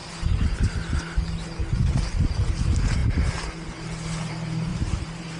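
Low, irregular rumbling and thumps of wind buffeting and handling noise on a handheld camera microphone while walking, over a steady low hum.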